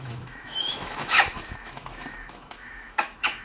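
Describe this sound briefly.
Crow cawing.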